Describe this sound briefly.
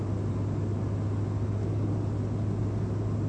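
Steady road and engine noise inside a car cabin cruising at speed on an expressway.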